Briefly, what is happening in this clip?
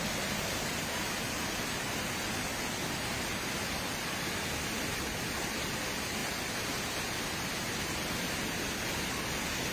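Waterfall pouring into its plunge pool: a steady, even rush of falling water that does not let up.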